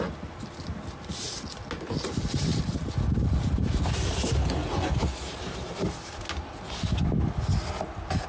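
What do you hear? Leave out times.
Hands handling a ribbon-tied cardboard gift box.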